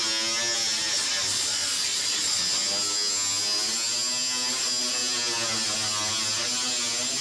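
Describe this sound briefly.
Makita 18-volt cordless angle grinder cutting through galvanised corrugated steel roofing sheet: a continuous high grinding screech over the motor's whine, with the motor's pitch wavering up and down as the disc bites.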